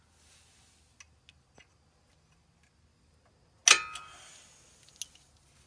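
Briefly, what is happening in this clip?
Sharp metal-on-metal clicks from a wrench and the front brake caliper's retaining spring as it is forced into place.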